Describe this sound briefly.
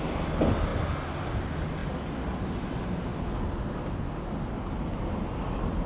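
Steady outdoor road noise: traffic on the road mixed with wind rumbling on the microphone.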